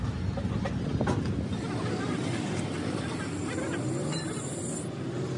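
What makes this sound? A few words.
road traffic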